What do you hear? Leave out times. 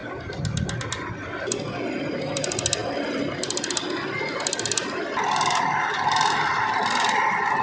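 A hand-cranked cotton candy machine running.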